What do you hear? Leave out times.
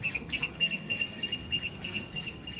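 American oystercatchers piping.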